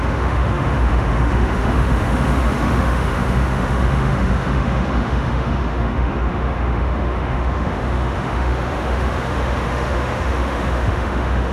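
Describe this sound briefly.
Steady motor-vehicle noise: a low engine hum under an even hiss of road noise.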